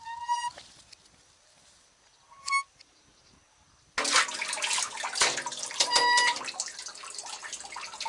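Wooden well windlass and chain giving a few short squeaks as the crank turns. Then, from about three and a half seconds in, a sudden loud splashing and sloshing as the bucket drops into the well water and fills, with one more squeak partway through.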